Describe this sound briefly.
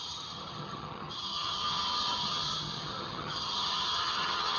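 Automatic chain link fence machine at work.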